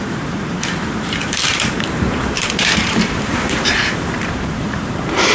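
Mylar crinkle ball rustling in several short crackly bursts as kittens bat and bite at it, the sharpest crackle about two and a half seconds in and another near the end.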